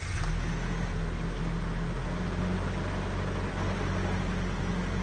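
Nissan pickup's engine running steadily just after being started, with the freshly reassembled transmission turning and making no noise.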